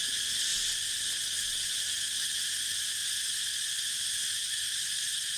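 Loud, steady chorus of forest insects: a continuous shrill buzz high in pitch, with no break.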